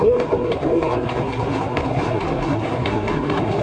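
Electric home sewing machine stitching a straight seam at a steady pace: motor hum with the rapid, even ticking of the needle, the motor speeding up slightly about a second in.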